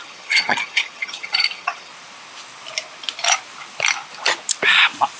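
A campfire being tended: irregular sharp cracks and knocks of firewood, with a short scraping rustle about five seconds in.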